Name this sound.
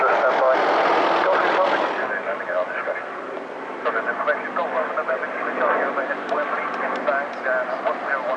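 light aircraft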